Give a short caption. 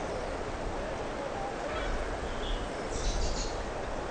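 Outdoor ambience.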